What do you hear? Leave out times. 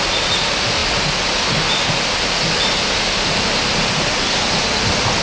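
Daihatsu Hijet kei truck driving slowly up a gravel road.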